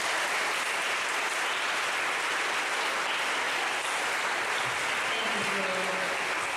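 An audience applauding steadily; the clapping cuts off abruptly near the end.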